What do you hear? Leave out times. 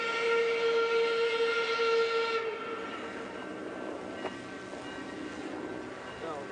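Steam locomotive whistles from an approaching doubleheaded steam train: one long blast.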